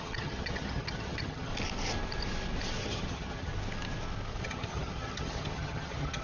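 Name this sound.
fishing reel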